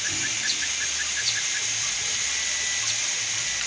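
Steady outdoor hiss with an uneven low rumble, and a quick, even run of small high chirps, about six a second, that stops about one and a half seconds in.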